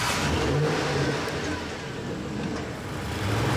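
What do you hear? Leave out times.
Large SUV's engine running.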